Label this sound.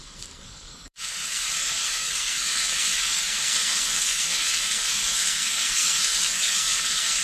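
frying food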